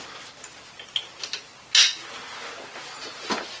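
Rifle backpack's straps being handled, with faint ticks and rustles and one sharp click about two seconds in, as the plastic waist-strap buckle is snapped shut.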